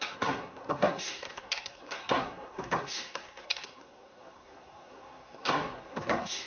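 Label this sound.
punch press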